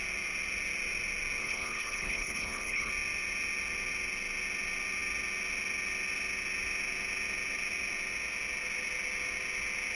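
A small hard-disk-drive-based SSG pulse motor running at speed, its rotor and pulsed coil making a steady high-pitched whine.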